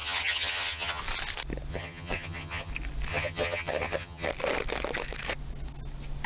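Clear plastic pen sleeve being crinkled for about two seconds. Then toothbrush bristles are brushed over a handheld recorder's microphones in an ASMR clip: irregular scratchy strokes over a low steady hum.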